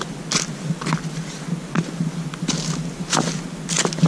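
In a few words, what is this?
footsteps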